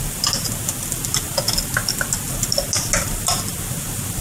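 A handful of faint, separate keystrokes on a computer keyboard, spread over a few seconds of near silence, as a shell command is typed.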